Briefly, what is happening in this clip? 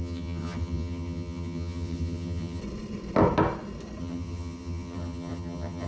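Kitchen work noises.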